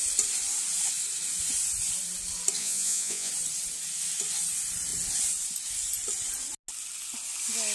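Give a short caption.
Spiced whole potatoes sizzling in hot oil in a metal wok, stirred and scraped with a metal spatula, with small clicks of the spatula against the pan.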